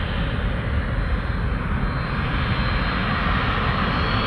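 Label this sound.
airplane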